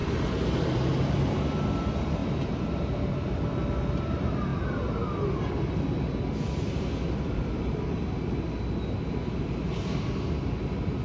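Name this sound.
gantry crane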